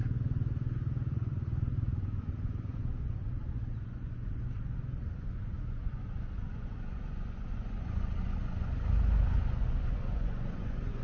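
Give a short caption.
Street traffic: motor vehicles passing on a busy road, a continuous low rumble.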